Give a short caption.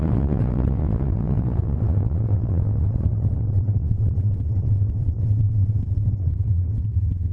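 Car engine running at low, steady revs as the car drives slowly, heard with the car.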